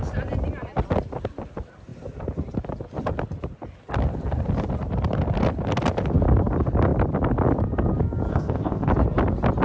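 Wind buffeting the phone's microphone, heavier from about halfway through, with people's voices in the background.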